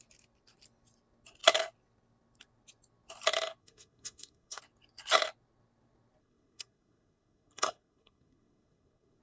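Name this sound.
makeup brushes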